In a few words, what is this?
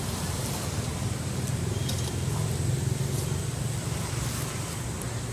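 rumble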